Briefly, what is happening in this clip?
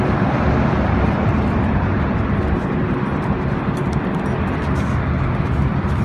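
Steady rumble of a car moving slowly on a dirt track, engine and tyres running evenly.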